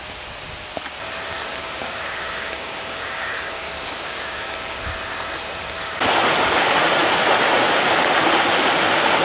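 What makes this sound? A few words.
stream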